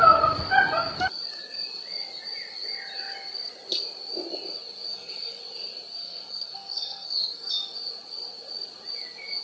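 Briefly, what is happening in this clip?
Nature soundscape: an insect's steady, high, pulsing trill with bird calls.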